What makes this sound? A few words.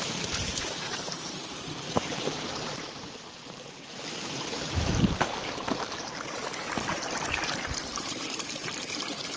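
creek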